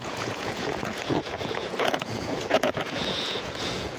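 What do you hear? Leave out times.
Rushing floodwater around a kayak, an uneven noisy wash, with irregular knocks and scrapes close to the microphone.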